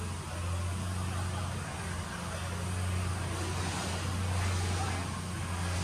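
A car engine idling steadily: a constant low drone that holds one pitch.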